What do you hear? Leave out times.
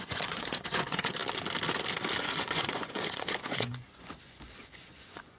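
Lay's Wavy potato chip bag crinkling and rustling as a hand digs into it for another chip.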